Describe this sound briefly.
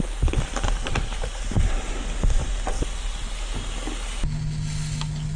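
Beef sizzling on a hot ridged grill pan over a mini brazier, a steady frying hiss that he calls insane.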